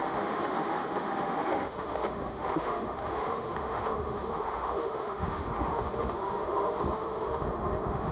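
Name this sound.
skateboard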